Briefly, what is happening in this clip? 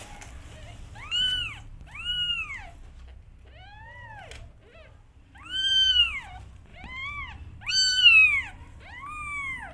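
Newborn kittens mewing.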